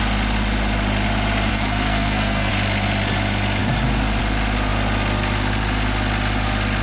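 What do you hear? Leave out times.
TYM T25 compact tractor's diesel engine running steadily while the front loader pushes dirt, with a few short knocks from the bucket and loader.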